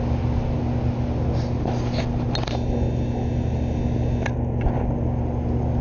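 A steady low mechanical hum, with a few sharp clicks over it, the loudest about one and a half seconds in.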